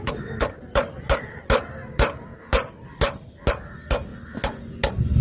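A hammer driving a metal peg through the steel base plate of a cricket batting-drive stand into the ground, to lock the stand in place: about a dozen sharp strikes at a steady pace of roughly two a second.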